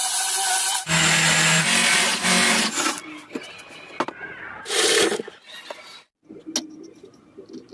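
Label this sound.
drill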